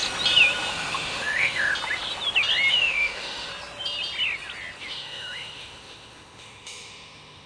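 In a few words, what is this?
birdsong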